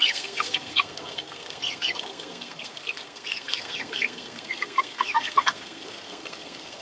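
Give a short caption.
Several young chickens cheeping and clucking, with many short calls scattered and overlapping, some in quick runs.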